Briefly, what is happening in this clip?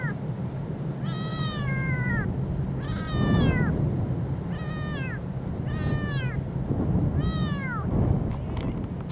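A kitten meowing.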